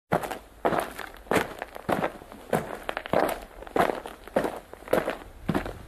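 Footsteps of a person walking at a steady pace on a path, a little under two steps a second.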